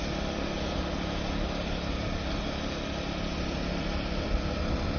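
Motorcycle engine running steadily at cruising speed, with a low hum and a constant rush of wind and road noise.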